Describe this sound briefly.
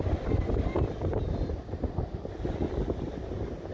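Wind buffeting the microphone in gusts, with ocean surf behind.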